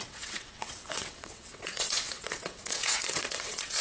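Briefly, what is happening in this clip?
Small paper seed packet crinkling and rustling in the fingers in short, irregular bursts.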